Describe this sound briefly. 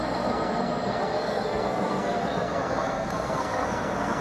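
Dash 8 Q400 turboprop airliner passing overhead on approach, a whine slowly falling in pitch.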